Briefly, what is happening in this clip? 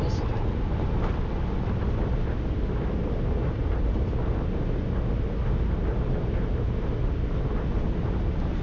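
Steady low rumble of road and engine noise inside a lorry cab cruising on the motorway.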